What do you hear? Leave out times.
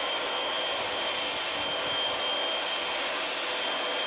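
Handheld electric air pump running steadily with a high whine as it blows air into an inflatable boat tube through its valve.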